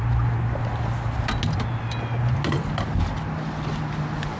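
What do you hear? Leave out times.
A bass boat's electric trolling motor humming steadily, with several sharp knocks and clunks of feet and gear on the boat's deck.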